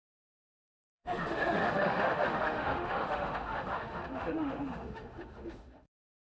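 A burst of laughter that starts suddenly about half a second in, dies away over about five seconds and is cut off sharply, like an edited-in laugh effect.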